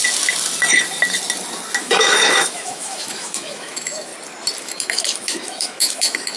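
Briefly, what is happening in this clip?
Hot corn sizzling in a frying pan as it is tipped over a glass bowl.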